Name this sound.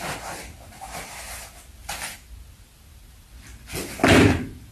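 kick shield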